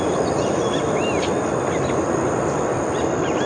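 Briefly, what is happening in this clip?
Scattered short chirps and calls of tropical forest birds over a steady background hiss, with a thin continuous high-pitched tone running underneath.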